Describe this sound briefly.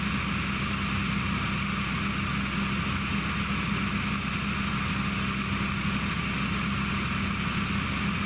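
Remos G-3/600 light sport aircraft's Rotax 912 engine and propeller droning steadily in cruise flight, with airflow rushing over the microphone outside the cabin.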